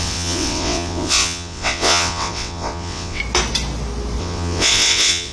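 Metal spoon stirring frying beef in a pot, clinking and scraping against the pot at irregular moments, over a faint sizzle. Three sharp clinks come close together about four and a half seconds in.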